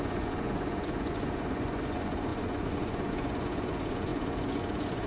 8mm Projector Close Rewind
Sound of rewinding an 8mm film reel with a "Braun Visacustic 2000 digital". Close-up recording with a Tascam DR-05
noise, motor, super8, projector, machine, mechanical, 8mm, film